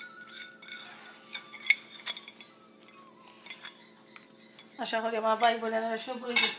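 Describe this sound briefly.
Dishes clinking as ingredients are handled.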